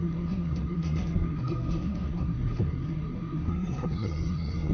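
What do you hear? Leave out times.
Aerial cable car cabin running along its cables, heard from inside: a steady mechanical hum with a few held tones over a low rumble.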